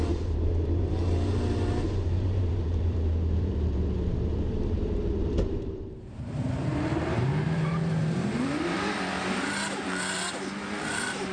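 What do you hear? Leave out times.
Drag-strip cars.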